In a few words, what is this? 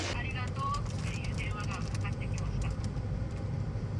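car interior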